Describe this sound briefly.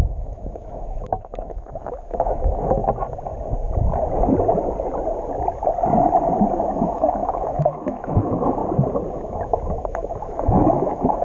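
Muffled underwater water noise picked up by an action camera in its waterproof housing.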